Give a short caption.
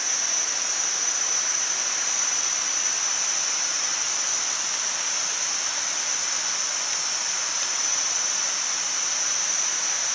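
Meat and an egg sizzling on a fire-heated stone slab: a steady hiss.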